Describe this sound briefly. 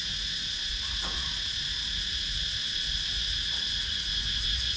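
A chorus of cicadas calling in a steady, unbroken high-pitched drone with a fast pulsing texture.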